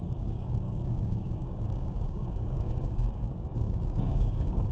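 Steady low rumble of a car's engine and tyres while driving along a highway, picked up inside the cabin by a dashcam microphone.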